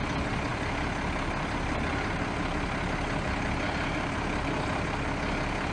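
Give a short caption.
Cummins ISB 5.9-litre straight-six turbo diesel of a heavy truck running steadily.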